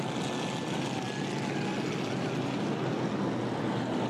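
Race car engines running loud and steady, with no break or pause.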